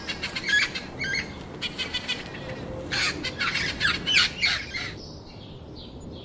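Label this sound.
budgerigar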